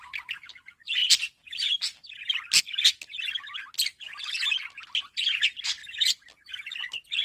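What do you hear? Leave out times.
Budgerigars warbling and chattering: a continuous stream of quick chirps, squeaks and clicks.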